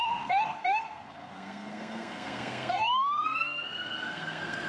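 Siren of a Ford F-550 ambulance pulling out of the station. It gives three quick rising whoops in the first second, then about three seconds in a wail winds up and holds high over the engine running.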